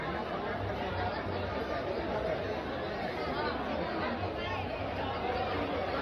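Steady background chatter of several people talking indistinctly.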